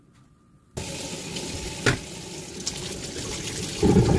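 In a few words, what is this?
scissors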